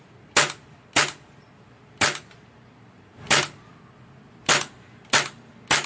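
Gas blowback airsoft pistol, an Action Army AAP-01 running on canned cooking butane, firing nine sharp single shots, coming quicker toward the end.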